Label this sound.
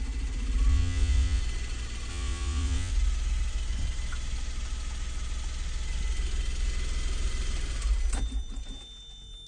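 truck engine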